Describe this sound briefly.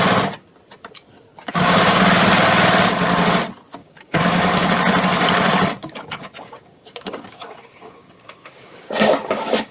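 Pfaff sewing machine stitching a collar neckline seam in about eight short runs with quiet pauses between them.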